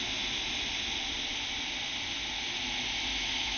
Heavily processed noise
Mucking about throwing a lot of filters and effects onto white noise.